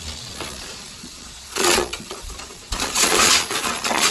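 Kitchen handling noise: two bursts of scraping and rattling, about two seconds in and again from about three seconds, with a few sharp knocks. This fits utensils working shrimp out of a frying pan onto a plate.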